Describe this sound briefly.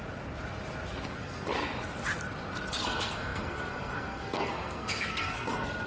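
Tennis rally on a hard court: a serve.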